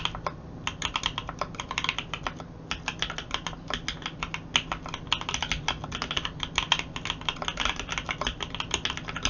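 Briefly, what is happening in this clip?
Continuous typing on a Meridian custom mechanical keyboard with lubed JWK H1 linear switches, an FR4 plate in a top mount and GMK ABS keycaps: a dense run of keystroke clacks with a few brief pauses.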